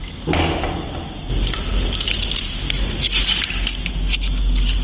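Metal chains rattling and clinking: a quick run of sharp, ringing metallic clinks over a low rumble.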